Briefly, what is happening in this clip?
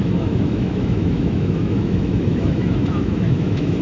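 Airliner cabin noise heard at a window seat on the descent to land: a steady, dense low rumble of engines and airflow that holds even throughout.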